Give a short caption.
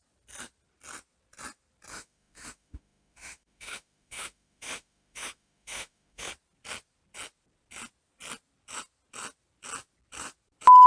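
A cat's tongue licking the inside of a plastic cone collar.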